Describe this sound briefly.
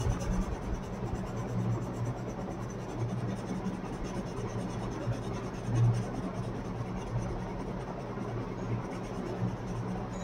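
Colouring pencil scratching softly and steadily on paper as an area is shaded in, over a faint low hum.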